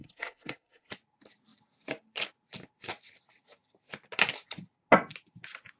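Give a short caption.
Tarot cards handled and dealt from a deck: a run of short crisp flicks and snaps as cards are pulled off and laid down.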